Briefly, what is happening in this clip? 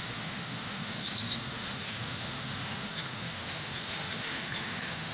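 Insects droning steadily at a high pitch over a constant noisy background, with a few short ticks now and then.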